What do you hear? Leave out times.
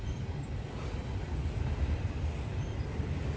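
Double-stack intermodal freight train rolling past with a steady low rumble of cars on the rails.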